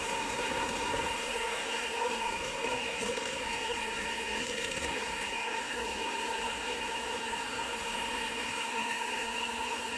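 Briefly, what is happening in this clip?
Electric hand mixer running, its beaters whisking cake batter in a glass bowl.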